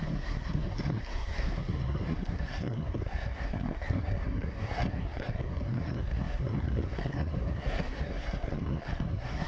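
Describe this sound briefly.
Kawasaki Ninja 400 motorcycle cruising at expressway speed, heard from low at the rear beside the tyre: loud, steady wind buffeting on the microphone over road and tyre rumble.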